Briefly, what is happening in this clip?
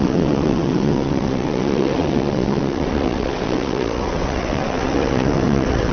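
Ocean surf breaking and washing up the beach, with a steady low rumble of wind buffeting the microphone.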